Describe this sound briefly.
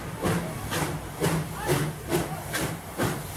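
Ol49 steam locomotive pulling away with a passenger train.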